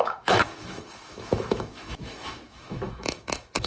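Hands handling small makeup items close to the microphone: rustling and scattered clicks, with a sharp crackle about half a second in and a quick run of clicks near the end.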